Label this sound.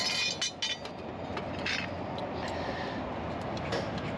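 metal tools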